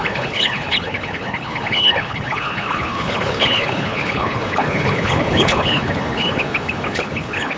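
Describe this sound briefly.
Ducks and other waterbirds calling over the steady wash of the sea.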